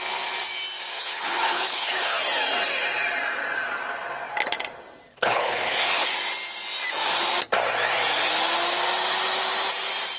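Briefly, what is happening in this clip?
Kobalt sliding miter saw cutting PVC pipe: several cuts in a row, the motor's pitch rising as it spins up and falling as it winds down, with the blade rasping through the plastic in between.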